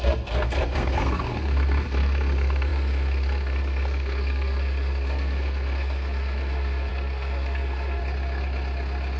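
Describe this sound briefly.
2001 VW Jetta TDI's 1.9-litre ALH four-cylinder turbodiesel just after a cold start.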